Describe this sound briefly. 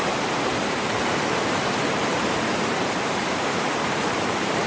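White-water rapids of the River Findhorn rushing over rocks in a narrow gorge: a steady, full rushing roar.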